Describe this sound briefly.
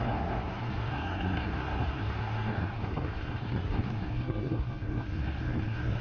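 Royal Enfield Himalayan's single-cylinder engine pulling away from idle and accelerating along the road, its pitch rising as the revs climb, with wind noise over the microphone.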